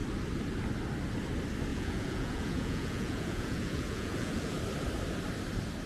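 Heavy storm surf from Hurricane Ian breaking and washing up the beach, a steady low rush with wind buffeting the microphone. A brief, slightly louder burst of sound comes near the end.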